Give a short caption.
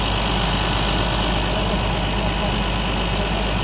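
Heavy diesel engines running steadily at constant speed, a farm tractor towing a stuck refuse truck out of the field on a cable.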